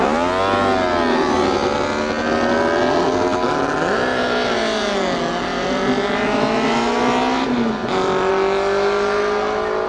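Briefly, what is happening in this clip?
Several classic racing motorcycle engines being push-started in turn, catching and revving. Their overlapping notes fall and climb in pitch.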